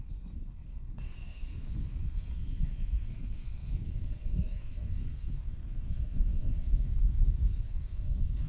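Outdoor field sound dominated by a low, uneven rumble that swells around the middle, with a few faint, thin high calls above it.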